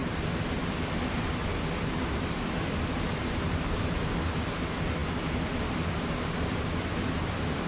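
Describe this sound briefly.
Steady, even rushing noise with no breaks, and a faint low hum beneath it.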